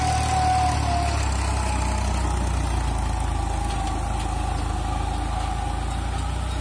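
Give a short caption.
Eicher 557 tractor's diesel engine running steadily under load while it drives a PTO mulcher shredding paddy straw.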